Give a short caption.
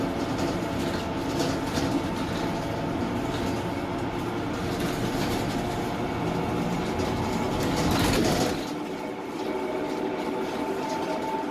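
Cabin noise of a 2018 Arboc Spirit of Freedom shuttle bus on the move: its GM Vortec 6.0L V8 engine running under steady road noise.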